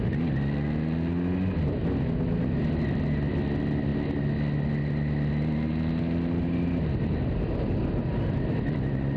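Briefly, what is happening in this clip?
Motorcycle engine heard from a camera on the bike, pulling away and accelerating through several gears. The pitch climbs and drops back at each shift.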